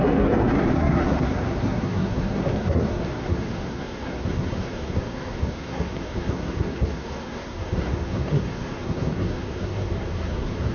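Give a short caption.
Steady rain with thunder.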